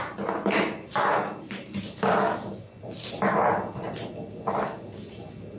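Paper rustling and sliding on a tabletop as it is folded and its creases pressed down by hand, in a series of short, irregular crinkly swishes.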